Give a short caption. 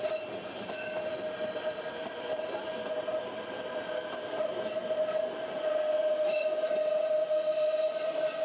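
Metre-gauge electric train of the Centovalli Railway moving past.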